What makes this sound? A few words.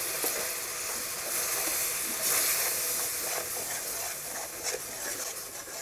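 sizzling caramel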